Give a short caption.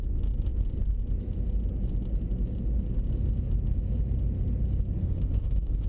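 Steady low rumble of a four-wheel-drive vehicle driving on a snow- and slush-covered road, heard from inside the cabin: engine and tyre noise with no sharp events.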